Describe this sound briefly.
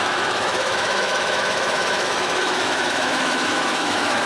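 Sreedhar No. 8 huller rice mill, driven by an electric motor, running steadily while husking paddy: a continuous, even mechanical noise with a steady whine in it.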